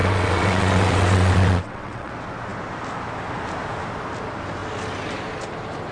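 City street traffic with the low, steady hum of a nearby vehicle engine. It cuts off abruptly about two seconds in and gives way to a quieter, steady wash of traffic noise.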